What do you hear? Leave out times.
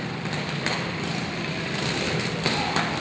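Riding lawn mower engines running with a steady hum.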